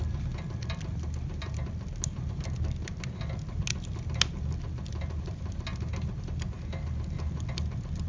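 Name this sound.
wood fire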